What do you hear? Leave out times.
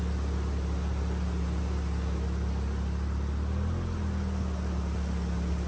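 A vehicle engine running steadily at an even speed.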